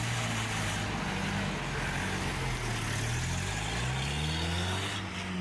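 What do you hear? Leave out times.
Datsun 510 engine accelerating away.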